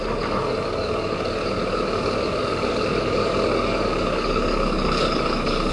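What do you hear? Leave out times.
Mercedes-Benz Zetros 6x6 truck's diesel engine working as the truck wades through a muddy pool.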